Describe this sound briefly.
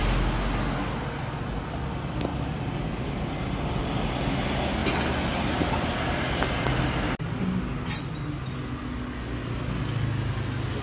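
Small motor scooters passing by in street traffic, their engines running with a steady low hum.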